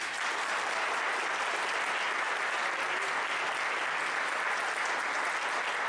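Audience applauding steadily: many people clapping at once, starting suddenly and holding at a loud level.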